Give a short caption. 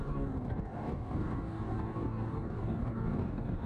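Motorcycle engine running under way.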